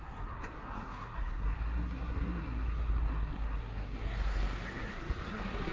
South-Link Highway, Taiwan - Traffic Sound
Traffic Sound, In front of the convenience store, Binaural recordings, Zoom H4n+ Soundman OKM II ( SoundMap20140117- 2)